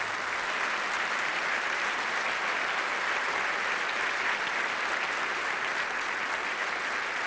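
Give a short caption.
A large audience applauding steadily, the clapping even and sustained.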